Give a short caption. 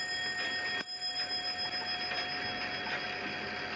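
Striking train of a Black Forest 'Surrer' clock: a steady whirring.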